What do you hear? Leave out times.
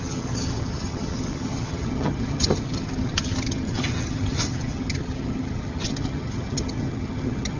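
Metal tongs clicking lightly and irregularly against whole eggplants and the grill grate as they are turned over a gas grill burner, over a steady low rumble.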